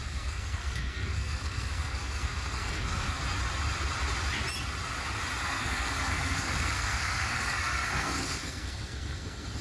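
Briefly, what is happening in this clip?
Loaded ballast hopper cars of a Herzog ballast train rolling past at close range, their wheels rumbling deeply on the rails, while crushed stone pours from the open bottom gates onto the track with a rushing hiss of gravel.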